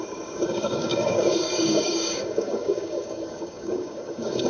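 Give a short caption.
Scuba diver breathing through a regulator underwater.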